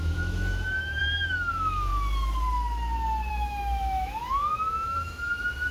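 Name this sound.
siren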